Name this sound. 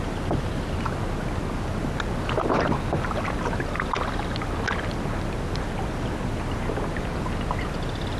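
kayak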